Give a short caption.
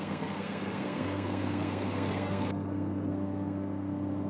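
Carrot harvester running: a loud, steady engine drone with machinery noise, changing abruptly several times.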